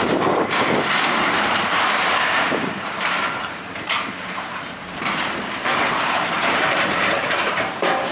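Tracked Caterpillar demolition excavators at work: a dense, continuous clatter of metal and debris crunching and scraping, broken by sharp metallic knocks, the loudest one near the end, over running diesel engines.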